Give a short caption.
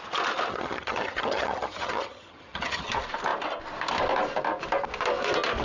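Gear being handled.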